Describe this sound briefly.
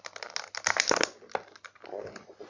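Clear plastic blister packaging crinkling, crackling and clicking as it is bent and pulled away from its cardboard backing to free a toy, with many short sharp clicks.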